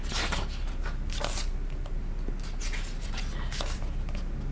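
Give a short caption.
Pages of a paperback book being turned by hand one after another, each turn a short papery swish, over a low steady hum.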